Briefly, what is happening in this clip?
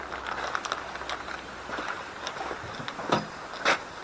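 Crinkly wrapper being handled in the hands: rustling and crinkling with several sharper crackles.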